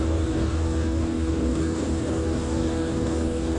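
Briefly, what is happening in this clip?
Cessna 140A's single piston engine and propeller droning steadily in flight, a constant pitched hum over rushing airflow, heard from a camera on the right wing.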